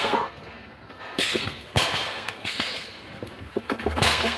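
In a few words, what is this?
gunshot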